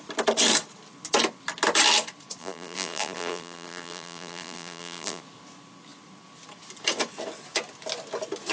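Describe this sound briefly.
Cordless driver whirring in short bursts as it backs screws out of a microwave oven's sheet-metal casing, mixed with sharp clicks and clatter of the screws and metal panels being handled.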